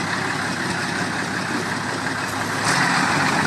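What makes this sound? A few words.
tractor engine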